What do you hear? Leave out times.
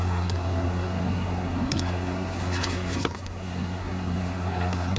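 Trigger spray bottle of bubble leak detector squirted several times onto a heat pump's reversing valve, with short spritzes and sharp clicks.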